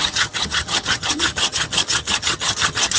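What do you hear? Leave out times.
A broad steel blade being sharpened on a flat stone slab.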